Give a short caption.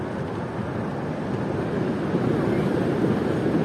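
A steady rushing noise of sea surf and wind, swelling and easing slowly.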